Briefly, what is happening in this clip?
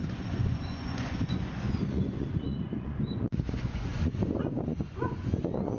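Small electric motor and propeller of a homemade RC seaplane running, a thin high whine that rises and falls in pitch, over a steady low rumble. The sound breaks off abruptly a few times.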